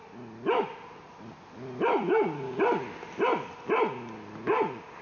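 Halvstövare hound barking at a moose in an enclosure, giving a bay bark as a moose dog does. One bark, then after a pause a steady run of barks, about two a second.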